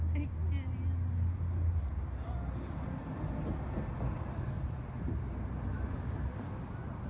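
Road traffic noise with a vehicle's low engine hum, which drops away about two seconds in, leaving a steady noisy rumble. Faint indistinct voices come through early on.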